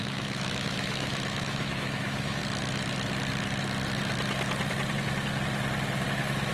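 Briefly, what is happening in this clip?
John Deere 1010 tractor's four-cylinder engine running steadily under load as it pulls a plow through dry ground.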